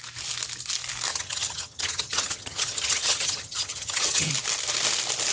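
Clear plastic packaging crinkling and rustling irregularly as it is handled and a bundle of yarn and trims is pulled out of it.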